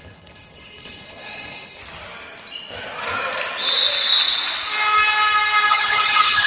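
Handball bouncing and shoes squeaking on a sports-hall floor, then a short shrill whistle blast about three and a half seconds in as the crowd rises, followed by a spectator's horn holding one note for about three seconds over cheering.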